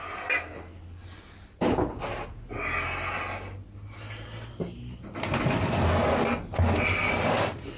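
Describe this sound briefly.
Steel parts of a Holden M20 four-speed manual gearbox being handled on a workbench: metal-on-metal clinks and knocks.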